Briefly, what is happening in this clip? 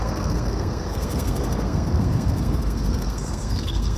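Outdoor ambience: a steady, high insect drone like crickets over a constant low rumble, with a few short chirps scattered through.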